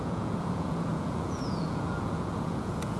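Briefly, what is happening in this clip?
Steady low background rumble.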